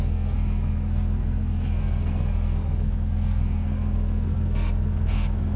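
Lifted Jeep Cherokee XJ's engine running steadily at low revs, close by, with no change in pitch. Two short higher-pitched sounds break in about four and a half and five seconds in.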